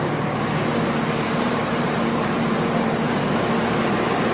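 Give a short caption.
A diesel pickup truck's engine running steadily.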